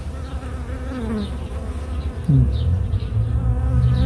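Worker honeybees buzzing in a crowd: a steady hum of many wings with wavering pitch, and a louder buzz sliding down in pitch about halfway through.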